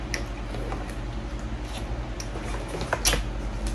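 A few light clicks and taps as a clear plastic cup with a lid is handled, the loudest about three seconds in, over a low steady hum.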